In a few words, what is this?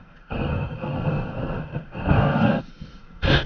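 wind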